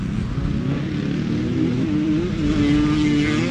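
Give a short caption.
Several classic motocross bikes racing, their engines revving up and down and overlapping as they pass.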